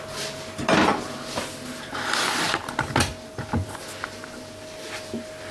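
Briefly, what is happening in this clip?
Kitchenware clattering: a ceramic plate and a metal pot being handled on a gas stovetop.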